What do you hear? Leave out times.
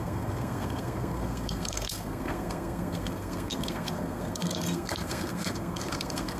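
Hard plastic parts of a Hikarian Ukkari transforming toy clicking and snapping as it is folded by hand from train into robot form. Scattered light clicks, with a few sharper snaps.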